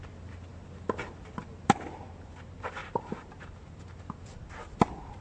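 Tennis ball struck in a rally on a clay court: sharp racket pops, the two loudest about three seconds apart, with softer knocks of the ball bouncing and shoes scuffing the clay in between.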